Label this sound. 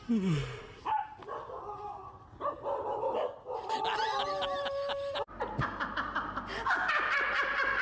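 dog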